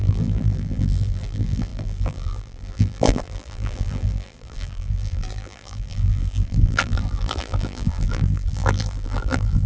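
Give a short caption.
Large rocks being lifted and set against a cinder-block wall by hand.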